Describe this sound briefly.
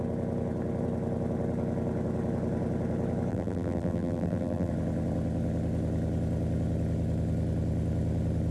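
A 2018 Ford F-150 idling just after a cold start, heard at the tailpipe through a Flowmaster Outlaw series aftermarket exhaust.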